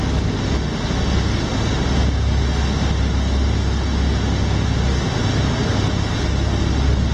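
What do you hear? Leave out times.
Passenger excursion boat under way at cruising speed: a steady low engine rumble under the constant rush of its churning wake.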